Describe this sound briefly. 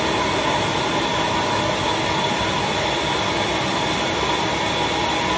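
Vacuum motor running steadily, loud and unchanging, drawing paper pulp down onto the comic's wrap during leafcasting.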